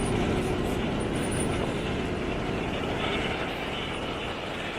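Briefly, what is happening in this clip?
Steady running noise of a moving vehicle.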